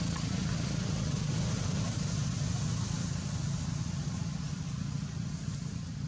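A motor engine running with a steady low hum under a hiss, slowly fading away.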